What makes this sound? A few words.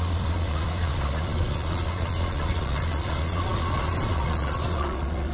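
heavy machinery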